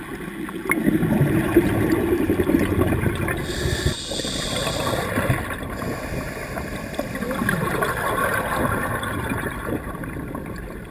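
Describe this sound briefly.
A scuba diver's regulator breathing underwater.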